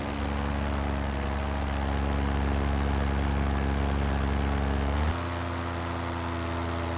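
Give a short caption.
Paramotor engine and propeller running steadily in flight, the engine speed easing up and down.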